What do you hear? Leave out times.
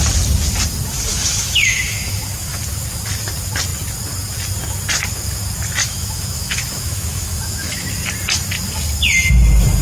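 Outdoor natural ambience.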